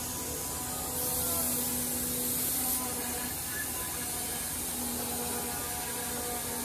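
CNC jigsaw (scroll saw) woodworking machine running with a steady mechanical hum, and a hiss of compressed air starting about a second in and lasting about two seconds.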